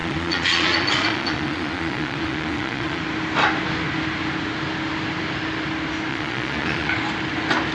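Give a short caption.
Scattered metal knocks and short rattling runs from a tine cultivator's frame and linkage being worked by hand.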